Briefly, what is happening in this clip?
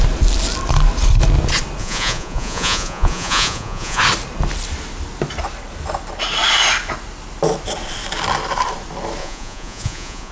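Steamed sweet potato pieces dropped one by one into a wooden bowl with soft thuds.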